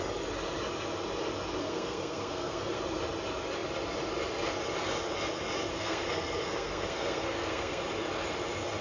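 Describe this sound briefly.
Mini gas torch flame hissing steadily as it melts silver scraps in a small crucible.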